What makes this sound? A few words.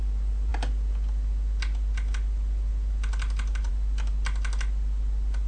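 computer keyboard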